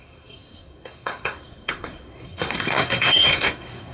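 A deck of oracle cards being shuffled: a few light clicks of cards, then a dense rush of shuffling lasting about a second near the end.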